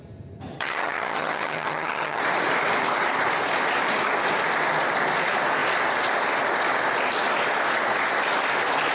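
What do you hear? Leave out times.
Audience applauding.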